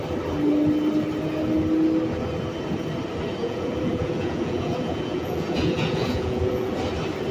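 R142A subway car running between stations: a steady rumble of the moving train, with a short low whine about half a second in.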